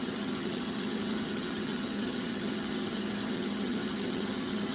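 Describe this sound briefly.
Metal-turning lathe running steadily, its motor and gearing giving a strong even hum.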